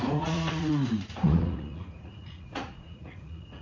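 A man's drawn-out, closed-mouth "hmm" of thought while tasting, its pitch rising and then falling, followed by a short low sound and, later, a faint click.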